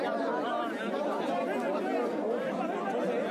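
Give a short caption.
Crowd chatter: many people talking over one another at once, close around the microphone, with no single voice standing out.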